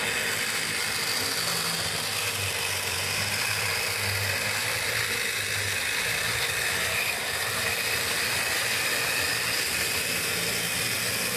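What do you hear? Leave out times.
Model railway train running: the small electric motor and gears whirring steadily, with the wheels running on the rails.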